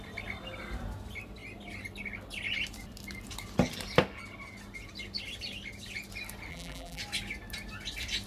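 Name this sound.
candy wrapper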